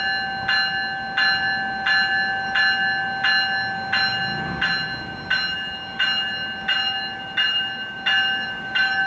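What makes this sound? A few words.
train bell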